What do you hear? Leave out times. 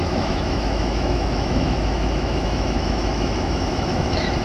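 A 205-ton mining haul truck and an electric rope shovel running together while the shovel loads the truck with coal. Steady, unbroken machinery noise with a deep rumble and faint steady high tones over it.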